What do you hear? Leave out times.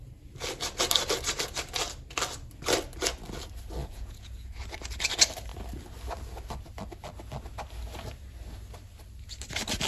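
A suede brush or eraser rubbing back and forth over black suede, in scratchy bursts of quick strokes.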